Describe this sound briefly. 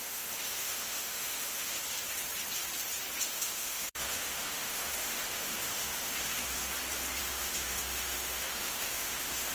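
Steady rain falling.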